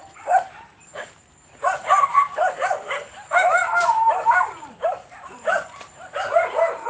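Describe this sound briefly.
A small dog yapping in quick, high-pitched repeated barks.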